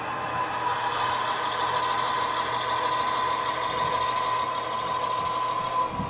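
HO scale model freight train running slowly along the track, its cars rolling with a steady mechanical hum and a thin whine, and a soft knock near the end.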